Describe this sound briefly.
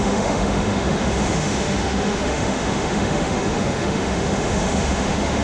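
Boeing 737-700's jet engines running steadily at low taxi power, heard from a distance as an even rumble with a faint steady hum.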